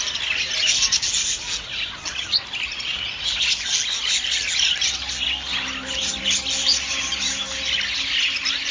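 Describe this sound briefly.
A crowd of caged budgerigars chattering and chirping together: a dense, unbroken twittering of many quick high calls overlapping.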